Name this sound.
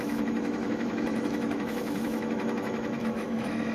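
lathe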